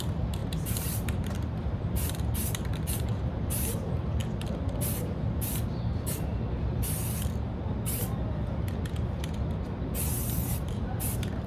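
Aerosol spray-paint can hissing in a quick string of short bursts, a few held longer, as red paint is sprayed onto the wall to write letters. A steady low rumble lies underneath.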